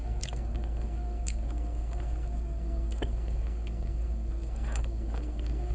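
Close-miked eating sounds: a spoon cutting into a soft chocolate-glazed cake, then chewing and biting with scattered wet mouth clicks. A steady low hum runs underneath.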